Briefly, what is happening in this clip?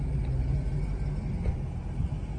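Steady low rumble of a car's engine and road noise heard from inside the cabin while driving.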